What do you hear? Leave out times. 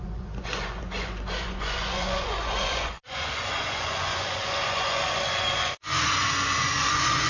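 Small electric motors and plastic gearboxes of a Huina radio-controlled toy excavator whirring as it works its arm and bucket.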